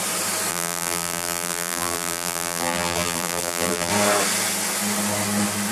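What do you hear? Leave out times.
Kärcher pressure washer running: its motor hums steadily while the jet from the lance hisses onto a plastic sun lounger, the spray noise swelling and fading as the jet moves across the slats.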